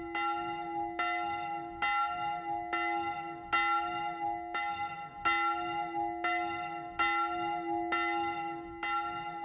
Pl. du Capitaine Nicod, La Sentinelle, France - La Sentinelle - Département du Nord - Église Ste Barbe - Volée
La Sentinelle - Département du Nord
Église Ste Barbe
Volée